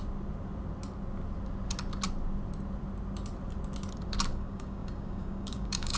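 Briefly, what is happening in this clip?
Computer keyboard keystrokes, scattered single clicks and short runs of clicks, over a low steady hum.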